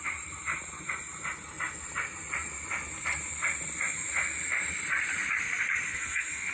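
Model steam locomotive chuffing at a slow, even beat of about two and a half exhausts a second, each a short hissing puff, over a steady high hiss. The chuffs grow louder as the engine draws near.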